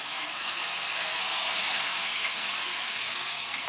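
Boiled green peas, just dropped into hot oil with sliced onion and capsicum in an aluminium kadai, sizzling with a loud, steady hiss. A sharp click comes right at the start and a short knock near the end.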